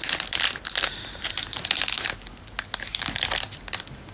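Foil wrapper of a Pokémon booster pack crinkling in irregular short crackles as it is handled and opened.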